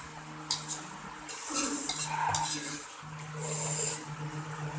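Metal spoon clicking against a bowl of instant noodles, then two long slurps of noodles and broth, about two seconds in and again near four seconds. A steady low hum runs underneath.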